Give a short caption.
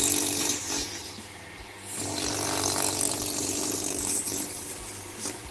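VALUE rotary-vane vacuum pump running.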